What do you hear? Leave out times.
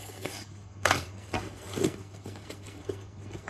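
A taped brown paper parcel being slit with a utility knife and torn open by hand: irregular rips, crinkling and rustling of the paper wrapping. A steady low hum runs underneath.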